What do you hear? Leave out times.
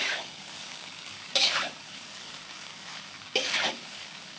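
Rice vermicelli with meatballs and mushrooms frying in a wide metal wok with a steady sizzle.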